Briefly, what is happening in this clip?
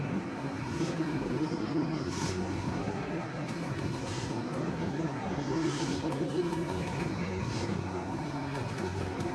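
JR Kyushu 821 series six-car electric multiple unit pulling into a station platform and coming to a stop.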